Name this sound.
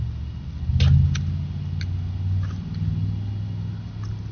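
vehicle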